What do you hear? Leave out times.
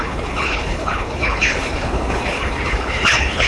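Small songbirds chirping and singing in the surrounding trees: many short high calls scattered throughout, over a faint steady outdoor background.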